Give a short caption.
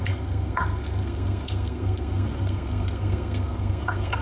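Wooden spatula spreading a thick minced-meat sauce in a glass baking dish, with a few light clicks and taps of wood on glass over a steady low hum.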